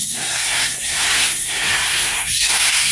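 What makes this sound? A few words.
paddy grains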